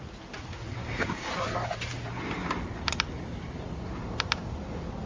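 Plastic buttons on a Topdon ArtiBattery 101 handheld battery tester clicking as menu choices are pressed. Each press is a quick double click, coming about every second and a quarter in the second half. Before that there are soft rustles and clicks as the tester's clamps are fitted to the battery.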